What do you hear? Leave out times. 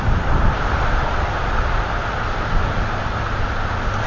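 Wind buffeting the nest camera's outdoor microphone: a steady, gusty low rumble with a hiss over it.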